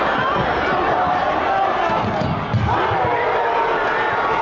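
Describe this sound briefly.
Basketball being dribbled on a hardwood gym floor during live play, with spectators' and players' voices throughout. The sound rings in a large hall.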